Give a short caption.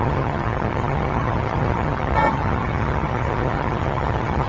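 Surf breaking on a beach with a steady rush of waves and low road-traffic rumble.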